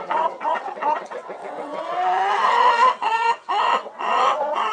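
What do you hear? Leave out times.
Hen cackling.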